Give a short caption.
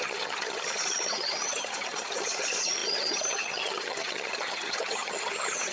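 Water trickling steadily.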